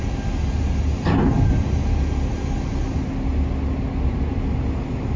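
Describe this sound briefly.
Refuse compactor truck's diesel engine running steadily with a constant hum while the hydraulics raise the rear compactor tailgate.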